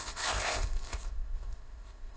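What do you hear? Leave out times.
A foil trading-card pack wrapper being torn open.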